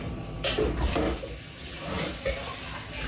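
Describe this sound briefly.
Kitchen tap running into a metal cooking pot in the sink as parboiled meat is rinsed of its oily stock, with several clanks of the pot against the sink.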